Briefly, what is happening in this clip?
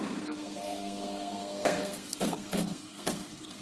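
Faulty Hotpoint Aquarius WMA54 washing machine starting up on its spin setting.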